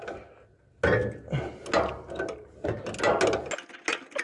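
Steel wrenches working the big adjusting nut of a Case Ingersoll EZ Adjust PTO clutch: irregular metallic clicks and knocks, starting about a second in after a brief quiet, as the nut is positioned and tightened to close up the clutch gap.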